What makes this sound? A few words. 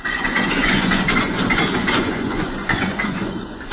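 train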